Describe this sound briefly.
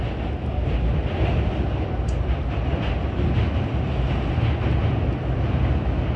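Subway train pulling out of a station and gathering speed into a tunnel.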